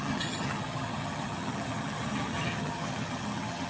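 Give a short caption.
Hitachi crawler excavator's diesel engine running at a steady, even pitch as the machine works its boom and bucket.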